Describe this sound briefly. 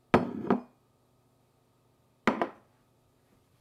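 Ceramic dishes set down one by one on a tabletop.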